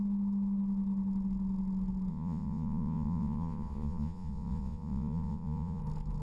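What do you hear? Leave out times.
Sport motorcycle engine running at a steady cruising pitch under a constant low rush of wind and road noise.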